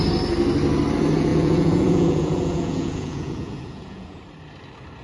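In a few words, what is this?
fire truck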